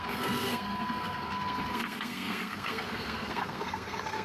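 Commercial juicer machine running steadily while carrots are pushed down its feed chute and ground to juice. A thin steady tone over the running noise cuts off about two seconds in.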